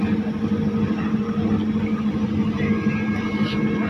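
Engines of single-seater race cars idling together on the grid, a steady low hum, with people's voices in the background.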